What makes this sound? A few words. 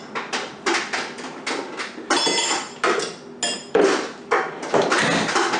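ratchet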